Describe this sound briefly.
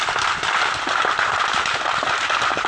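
Brush fire burning through dry undergrowth and vines, crackling densely and without pause.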